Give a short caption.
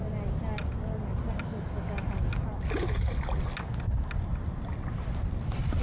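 Wind on the microphone, with scattered faint clicks and rattles from a baitcasting reel being cranked to retrieve line.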